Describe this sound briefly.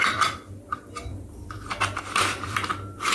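Stainless-steel murukku press being closed and fitted together, its metal parts clinking and knocking against each other in a string of short, sharp taps.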